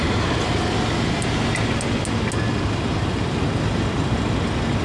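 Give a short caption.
Male Platypedia putnami cicada wing-clicking, its mating call.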